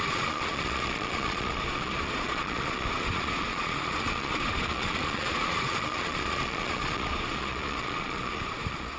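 Steady rush of river water, slowly fading toward the end.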